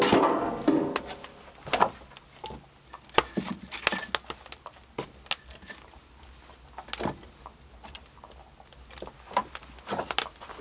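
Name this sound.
oven door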